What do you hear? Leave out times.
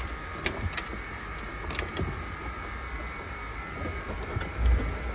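Scattered sharp clicks and light knocks of hands working behind a car's carpeted trunk trim and its wiring harness.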